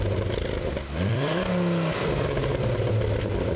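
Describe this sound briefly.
Ford Focus ST's turbocharged 2.5-litre five-cylinder engine breathing through a Milltek Sport turbo-back de-cat exhaust, free-revved repeatedly while parked: about nine sharp blips, each pitch rising quickly and falling back to idle.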